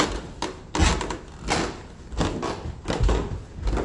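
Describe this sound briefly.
Footsteps climbing carpeted stairs.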